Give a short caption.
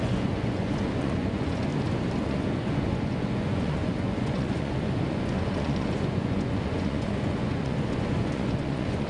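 Steady engine and airflow noise inside the cabin of a Boeing 787-8 on final approach, an even low rumble that does not change.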